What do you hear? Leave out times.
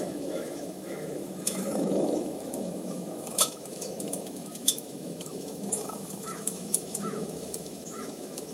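Breeze rumbling on the microphone.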